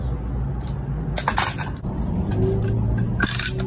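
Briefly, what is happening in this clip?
Scattered metal clicks and rattles of a Daisy lever-action BB air rifle being handled.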